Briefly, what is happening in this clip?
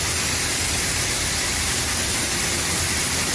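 Washworld Razor touchless car wash gantry spraying water and wash chemicals at high pressure over the vehicle, a loud steady hiss heard through an open car window.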